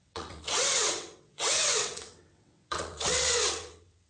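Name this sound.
cordless drill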